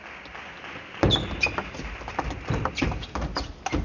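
Table tennis rally: the ball clicks sharply off bats and table in quick, uneven succession, starting about a second in, over a steady background hiss.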